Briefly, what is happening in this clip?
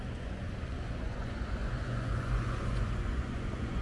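City street traffic noise: a steady low rumble with a vehicle passing.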